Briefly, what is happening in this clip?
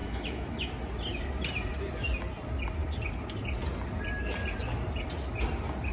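Open-air tennis stadium ambience: a steady low rumble with birds chirping.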